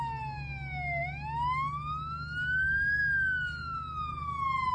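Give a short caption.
Fire truck siren on a wail.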